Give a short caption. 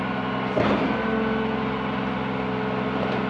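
Peterbilt 320 garbage truck engine held at raised speed, as when its McNeilus rear loader's packer runs.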